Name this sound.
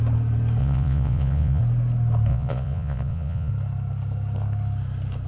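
truck engine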